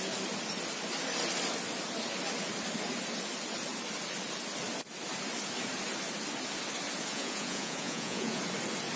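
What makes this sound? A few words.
rain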